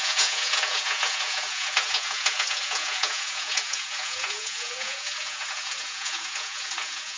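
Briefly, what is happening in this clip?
Raw jackfruit pieces frying in hot oil in a kadhai, sizzling loudly with the clicks and scrapes of a metal spatula stirring them.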